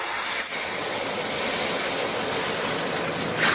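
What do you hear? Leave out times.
Red-hot steel axe head quenched in a tub of water, the water hissing and boiling violently against the hot metal as the steel is hardened.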